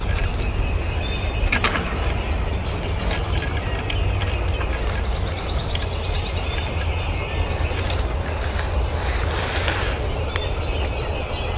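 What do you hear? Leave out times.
Wild turkey gobblers gobbling several times in the distance from their roost, over small songbirds chirping and a steady low rumble.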